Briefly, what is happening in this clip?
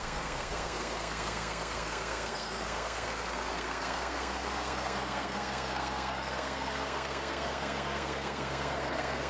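Caterpillar C7 diesel engine of a Freightliner M2 water truck running as the truck drives, under the steady hiss of water spraying from its spray heads.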